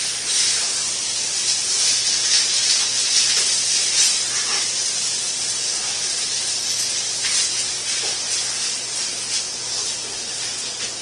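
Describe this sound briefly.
Ground beef and pasta sauce sizzling and bubbling in a pot on the stove.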